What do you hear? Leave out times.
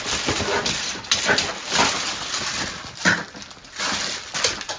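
Two pit bull–boxer mix puppies playing with plush toys on a hard floor: dense quick clicks and scuffles of claws and mouthing, with short vocal sounds from the dogs.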